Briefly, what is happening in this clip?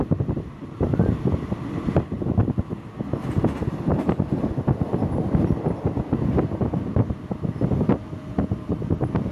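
Passenger train running, with irregular clacks from the wheels over the track.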